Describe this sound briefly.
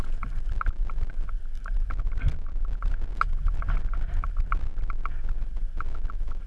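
Wind buffeting a small action-camera microphone as a steady low rumble, with frequent short crunches and clicks of boots and poles on snow and rock.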